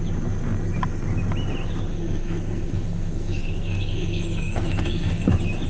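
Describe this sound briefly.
Forest ambience: bursts of bird chirping come and go over a steady high insect drone and a low steady hum.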